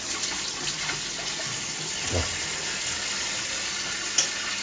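Tap water running steadily into a bathroom sink, with a single light click about four seconds in.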